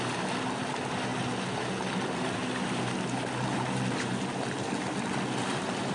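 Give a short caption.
Volvo Penta 5.0 GL V8 sterndrive of a 2002 Glastron SX209 cuddy cabin boat running steadily at low speed, a low even drone.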